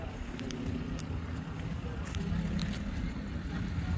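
Plymouth muscle car's V8 idling with a steady, low rumble, with voices in the background.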